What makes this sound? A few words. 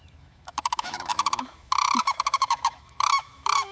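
sandhill crane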